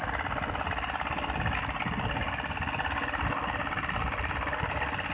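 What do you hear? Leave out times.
The small inboard engine of an outrigger fishing boat runs steadily under way. Wind gusts on the microphone and water rushes past the hull.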